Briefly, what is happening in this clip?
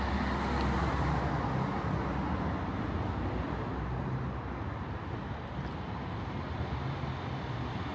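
City street traffic: cars passing one after another over a steady background hum, each swelling and fading as it goes by.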